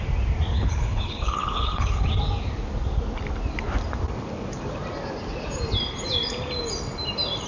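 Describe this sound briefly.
Small songbirds calling in woodland: many short, high chirps and quick trills.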